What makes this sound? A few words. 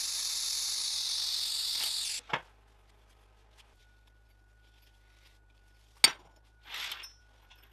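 TIG welder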